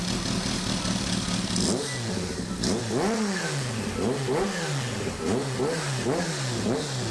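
Kawasaki Z H2's supercharged inline-four idling through an aftermarket Alpha slip-on canister, with a fat exhaust note. About one and a half seconds in it is blipped repeatedly, each rev rising quickly and falling back, then it settles to idle near the end.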